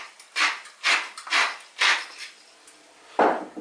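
Hand-twisted pepper mill grinding black pepper in five short, even grinding bursts about two a second, then stopping. A single short rustle follows near the end.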